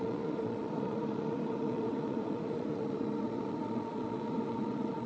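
Heavy earthmoving machine's diesel engine running steadily, heard from inside its cab, with a constant whine over the low rumble.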